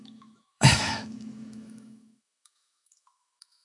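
A single breathy sigh about a second in, fading out over about a second.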